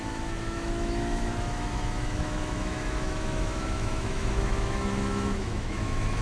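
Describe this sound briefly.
Race car's engine heard from inside its cabin, driven hard around a track.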